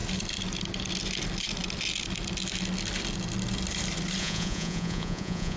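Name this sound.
katydid chewing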